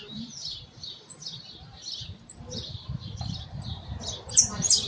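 Saffron finch (jilguero amarillo) chirping: a quick series of short, high notes, several a second, louder near the end.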